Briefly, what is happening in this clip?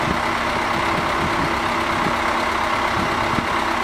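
Heavy construction machinery with its engine running steadily at a constant speed: an even, unchanging hum with a few faint held tones.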